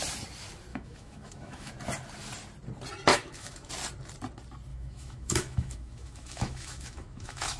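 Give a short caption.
Packaging being handled during the unboxing of a DJI OM 5 gimbal: rustling of the cardboard retail box and its plastic wrap, mixed with sharp taps and knocks as the box is handled and its lid lifted off.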